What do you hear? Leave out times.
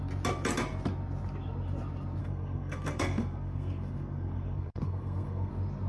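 Sharp metallic clinks and clatters in four short clusters, from a steel dough cutter and the stainless steel pan of a dough scale knocking together as pieces of raisin bread dough are cut and weighed. A steady low hum runs underneath.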